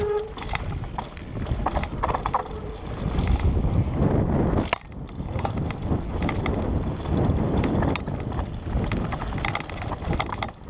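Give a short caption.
Specialized Status 160 mountain bike rattling and clattering over a rough, rocky downhill trail at speed, with tyre roar and wind buffeting the microphone.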